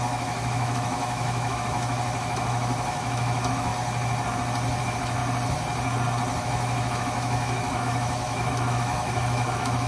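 KitchenAid Artisan stand mixer running steadily at a lowered speed, its motor humming evenly as the wire whisk beats butter and sugar in the steel bowl.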